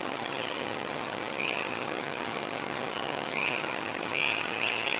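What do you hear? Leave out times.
Wild birds singing over steady outdoor background noise: a few short chirps.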